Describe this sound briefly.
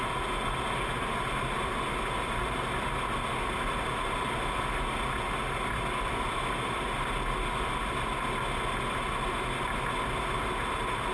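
Steady cockpit noise of a C-5 Galaxy in cruise flight: an even rush of air and engine drone with a constant hum, unchanging throughout.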